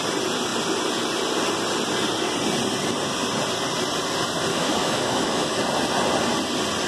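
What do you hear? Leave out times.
Pressure washer running, its water jet spraying onto a dirt bike's wheels.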